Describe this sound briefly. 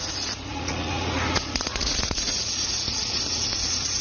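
MIG welding a steel bracket onto a sheet-metal air-filter canister.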